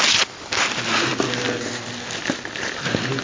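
A man speaking haltingly with pauses, after a short, loud rustling burst at the very start.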